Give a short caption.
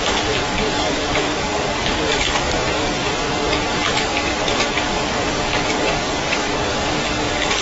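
Typing on a computer keyboard: faint, irregular keystroke clicks coming in small clusters, over a steady low hum.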